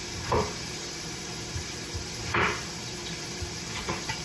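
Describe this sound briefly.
Pork belly frying without oil under the lid of a stainless steel Saladmaster pot: a faint steady sizzle broken by scattered pops and ticks.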